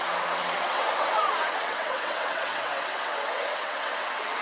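Steady, even background rush of outdoor noise with faint distant voices now and then.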